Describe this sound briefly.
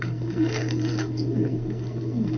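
Light clicks and rustles of a small object being handled in the hands, over a steady low hum.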